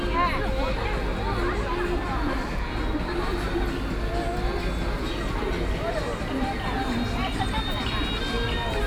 Lu Xun Park, Hongkou District - Holiday in the Park
Walking through the park, There are various types of activities in the square residents, Binaural recording, Zoom H6+ Soundman OKM II